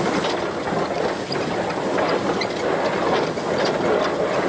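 1915 Baldwin 0-6-2T steam locomotive rolling along the rails, heard from on board: a steady running rumble with irregular clanks and rattles from the wheels on the track.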